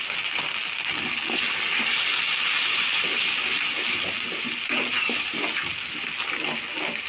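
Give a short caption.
Onion-tomato masala paste sizzling in hot oil in a kadai while a wooden spatula stirs and scrapes it, with scattered light knocks of the spatula against the pan.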